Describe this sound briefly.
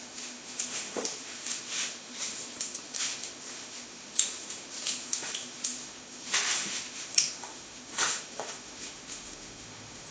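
Several kittens eating wet cat food from plates: irregular, quick wet smacking and lapping clicks, over a steady low hum.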